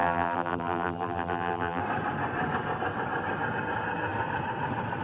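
O scale model freight train running past, a steady mechanical running noise of wagon wheels on the track that eases slightly and cuts off suddenly near the end.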